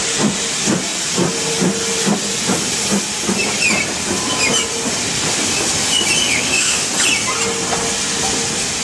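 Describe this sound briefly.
BR Standard Class 4MT 2-6-0 steam locomotive hissing steam as it works away.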